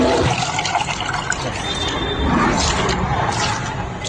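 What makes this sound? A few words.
pouring liquid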